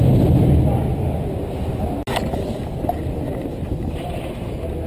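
Ice hockey rink ambience during play: a loud noise dies away in the first second, a sharp click comes about two seconds in, then the steady low hum of the arena with faint distant voices.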